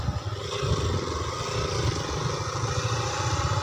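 Motorcycles passing, their engines running steadily.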